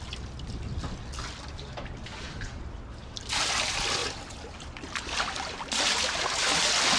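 Swimming-pool water splashing and sloshing around a swimmer, in two louder surges, one about three seconds in and a longer one from about five and a half seconds in.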